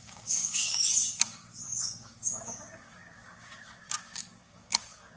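Macaques scuffling: a burst of high-pitched shrieking squeals about half a second in, then a couple of shorter squeaks, then a few sharp clicks.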